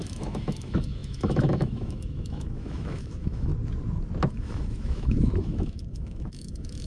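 Wind buffeting the microphone over open water, with scattered clicks and rattles from a spinning reel being handled and reeled.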